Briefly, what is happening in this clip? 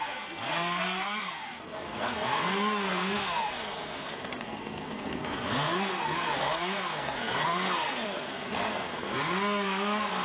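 Chainsaw up in the tree, its engine revving up and falling back again and again, with the saw's noise steady in between as it cuts limbs.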